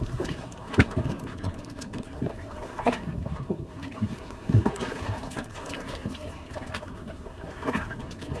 Kraljevica, Ostro, seeside
Little see cave. mic inside the cave.
recording setup: M/S technique (Sony ECM-MS907 stereo condenser mic. via Sony MD@44100KHZ 16Bit)